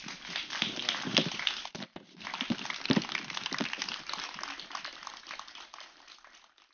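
Audience applauding, with a brief break about one and a half seconds in, then fading out near the end.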